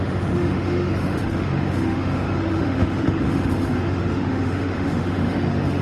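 Steady low mechanical hum of machinery in a test lab, with a constant drone that does not change. This is the sound while a pneumatic test rig holds its load on the armrest.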